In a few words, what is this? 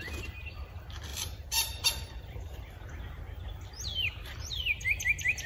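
bird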